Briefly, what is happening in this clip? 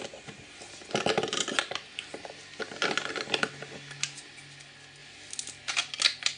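Short clusters of small metallic clicks and clinks from a steel nut being run onto a bolt set in a wooden block and a stainless multitool's pliers being handled against it, in four or five bursts with brief pauses between.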